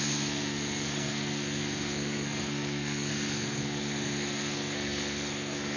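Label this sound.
machine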